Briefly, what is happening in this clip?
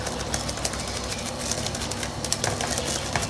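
Small makeup sponge dabbing acrylic paint through a stencil onto a paper journal page: faint, irregular soft taps and ticks, over a low steady hum.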